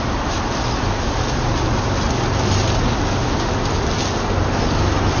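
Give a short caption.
Tinsel garland rustling and crinkling in short scratchy bursts as the costumed cat moves, over a steady low background rumble.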